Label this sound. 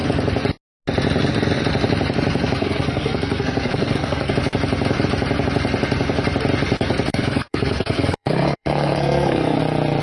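motorcycle engine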